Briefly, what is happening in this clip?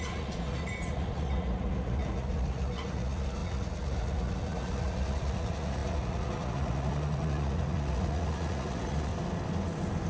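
Freight train cars rolling past at a grade crossing: a steady rumble and rattle of wheels on the rails.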